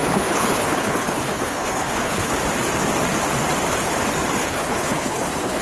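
Fast-flowing creek rushing over rocks: a steady wash of white water.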